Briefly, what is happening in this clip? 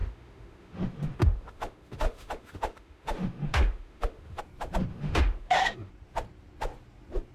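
Irregular slaps and thumps of a hand patting a leather sofa cushion while play-fighting with a kitten, mixed with the kitten scrambling on the leather.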